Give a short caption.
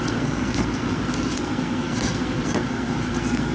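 Pen writing on paper: faint, irregular scratches and ticks of the pen tip as the working is written out, over a steady low hum.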